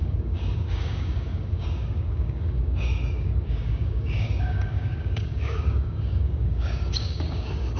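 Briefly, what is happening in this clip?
A man breathing hard.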